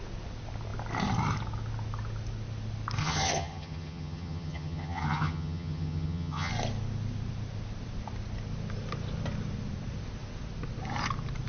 Kreuzberg, Berlin, Deutschland - Einweckglas leeren
Einweckglas leeren, schmatzen